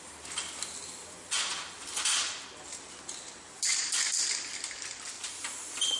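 Aerosol spray-paint can hissing in several short bursts as paint is sprayed onto a wall.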